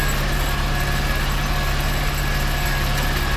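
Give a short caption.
Zetor 7011 tractor's four-cylinder diesel engine running under way, heard from inside the cab.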